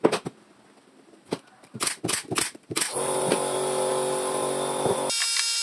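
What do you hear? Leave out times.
Pneumatic brad nailer firing into plywood: sharp snaps, some single and some in quick runs of several shots.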